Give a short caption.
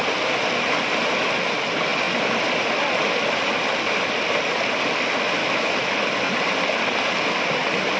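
Rocky river rapids: water rushing and splashing over boulders in a steady, even rush.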